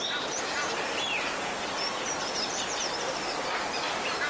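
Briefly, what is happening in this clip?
Wild birds calling: many short, high chirps and whistles scattered over a steady background hiss.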